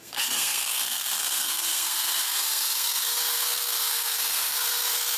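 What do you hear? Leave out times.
Small electric rotary tool with a sanding disc spinning up and running steadily while sanding rust off a steel double-bit axe head.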